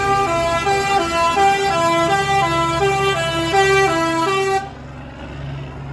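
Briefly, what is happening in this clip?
Fire engine siren sounding a fast yelp.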